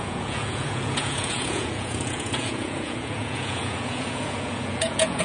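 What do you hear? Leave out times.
Wire mesh strainer clicking against the rim of an enamel bowl and the wok as fried batter crumbs are skimmed from the oil and tapped out.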